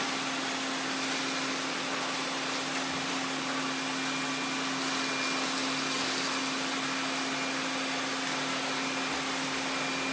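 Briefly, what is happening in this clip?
A group of robot vacuums, including iRobot Roombas, running at once: a steady whirring hiss with a constant low hum underneath.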